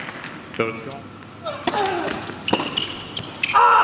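Tennis ball bounced a few times on the court, sharp separate knocks, with crowd noise and scattered voices in the arena.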